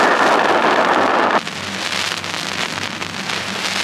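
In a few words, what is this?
applause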